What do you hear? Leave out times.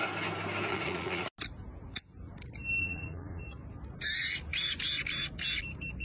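Motor-driven crank log splitter running with a steady hum.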